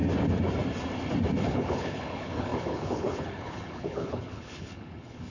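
Intercity passenger coaches rolling past a level crossing, their wheels clattering over the rail joints in heavy, rhythmic thumps. The clatter fades as the end of the train moves away.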